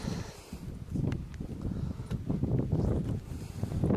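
Wind buffeting the microphone: an irregular, gusty low rumble with a few sharp clicks.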